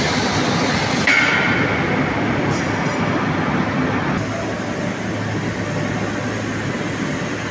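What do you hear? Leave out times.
Hot steel rolling mill running: the steady clatter and drone of the roll stands and their drive motors.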